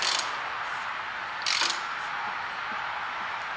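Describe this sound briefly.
Ratchet wrench clicking in a few short bursts as the 13 mm caliper bolts on a brake caliper are tightened.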